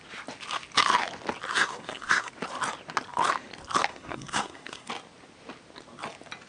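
Close-up crunching of crisp-crusted cornbread sticks being bitten and chewed, about two crunches a second, tapering off near the end.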